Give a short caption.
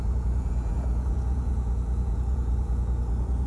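Fishing boat's engine running steadily, a deep continuous rumble.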